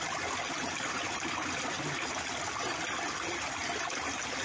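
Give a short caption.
A small, shallow stream running steadily: a faint, even babble of flowing water.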